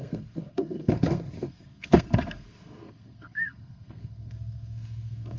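Several sharp knocks and thumps as a small bass is landed and handled aboard a plastic fishing kayak, followed by a steady low hum in the second half.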